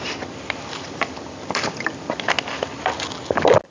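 Scattered small clicks and taps in a quiet room. A denser, louder run of clicks comes about three seconds in and cuts off suddenly.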